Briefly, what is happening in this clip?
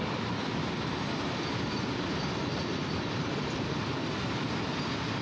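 Indian Railways' Super Vasuki long-haul freight train running through a station, its wagons rolling past close by in a steady, unbroken noise of steel wheels on rail.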